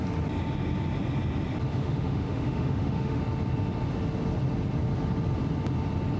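Steady drone of an airliner's engines and rushing air heard from inside the passenger cabin, with a constant hum running over the low rumble.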